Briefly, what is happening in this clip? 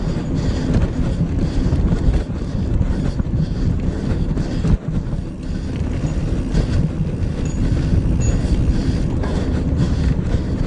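Mountain bike rolling fast over rough packed dirt, its tyres rumbling and the bike rattling over bumps, with steady wind rushing over the action camera's microphone.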